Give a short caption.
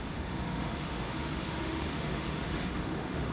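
Steady low rumble with hiss: constant background noise at an even level.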